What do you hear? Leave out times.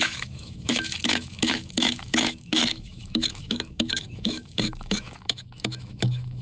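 Pickaxe chipping into rock and gravel.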